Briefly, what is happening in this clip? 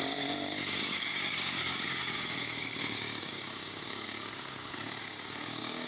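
Homemade mini moped powered by a two-stroke chainsaw engine riding by, its engine note rising and falling with the throttle.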